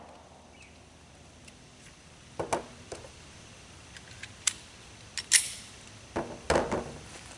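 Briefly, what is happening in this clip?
Glock 43 single-stack 9mm pistol fired as three double taps, six shots in all.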